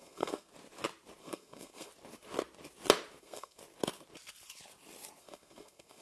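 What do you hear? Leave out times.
Mouthfuls of frost being bitten and chewed close to the microphone.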